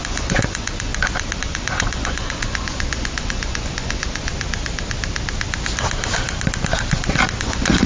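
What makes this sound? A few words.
strobe light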